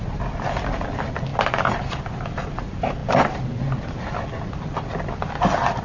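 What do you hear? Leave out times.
Hands handling a hard plastic accessory case and the gear packed in it: scattered clicks, rustling and scraping.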